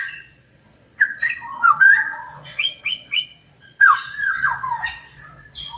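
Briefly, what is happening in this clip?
Straw-headed bulbul (cucak rowo) singing: loud, rich whistled phrases of quick notes sweeping down and up, one after another with only brief pauses.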